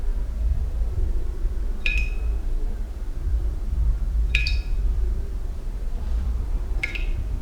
Mladinska, Maribor, Slovenia - late night creaky lullaby for cricket/28
... with drops into porcelain bowl